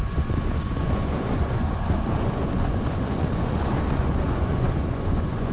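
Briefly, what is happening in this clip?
Wind rushing over an action camera's microphone on a fast downhill bicycle ride: a steady, loud low buffeting, with a faint thin whine running through it.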